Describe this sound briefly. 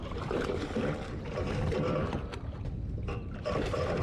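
A hooked bass being brought in beside a fishing kayak.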